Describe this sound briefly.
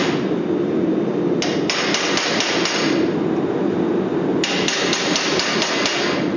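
Hammer striking punches and chisels held against red-hot steel on an anvil, sinking the eyes and nostrils of a forged dragon head. The blows come in runs of rapid strikes with short pauses between, over a steady low roar.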